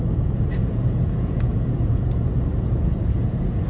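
Steady low rumble of background noise, with a few faint ticks about a second apart.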